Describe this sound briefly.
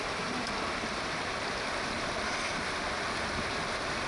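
Shallow rocky river running over stones: a steady, even rush of flowing water.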